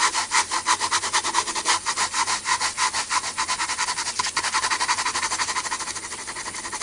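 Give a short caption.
Pen scratching on paper in rapid back-and-forth hatching strokes.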